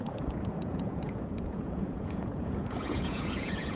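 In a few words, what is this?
fishing reel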